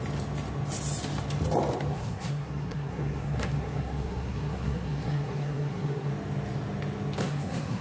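Steady low machine hum with a fast pulsing beneath it, with occasional knocks and clicks of plastic punnets and boxes being handled. A louder knock comes just after the start and another about one and a half seconds in.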